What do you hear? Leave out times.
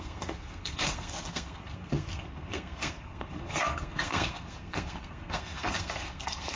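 Trading card box and foil card packs being handled.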